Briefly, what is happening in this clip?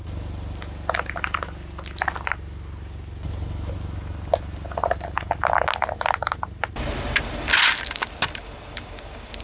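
A car tyre rolling over and crushing brittle objects: clusters of sharp crunching and cracking over a low engine rumble, in several short stretches.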